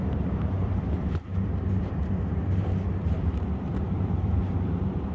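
Steady low drone of running machinery, a hum of evenly spaced low tones under a broad even noise, with a few faint clicks.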